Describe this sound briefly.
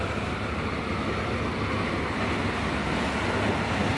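Shannon-class all-weather lifeboat running at speed.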